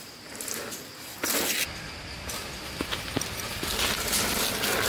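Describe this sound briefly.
A 29er mountain bike's tyres rolling over a dry dirt trail, swelling loud as the rider passes close by.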